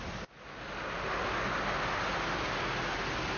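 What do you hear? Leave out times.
Steady motorway traffic: lorries and cars passing at speed, a dense rush of tyre and engine noise.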